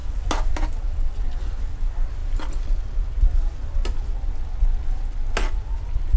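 Metal spatula stirring peas and potatoes in a kadhai, scraping and knocking against the pan about five times, over a steady low rumble.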